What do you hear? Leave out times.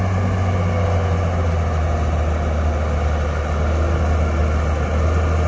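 Heavy diesel earthmoving machine running steadily with a deep engine drone.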